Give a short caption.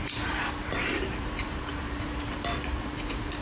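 Spoon and chopsticks clicking and scraping against a glass rice bowl and a ceramic plate, many sharp clinks at irregular intervals, with close-up chewing and mouth sounds in between. A steady low hum runs underneath.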